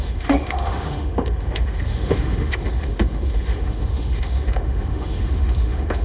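Scattered light clicks and knocks of metal parts as a replacement alternator is worked by hand into its mounting in a car's engine bay, the sharpest knock about half a second in, over a steady low rumble.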